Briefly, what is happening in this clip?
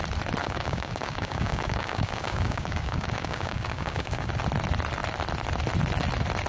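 Heavy rain falling steadily.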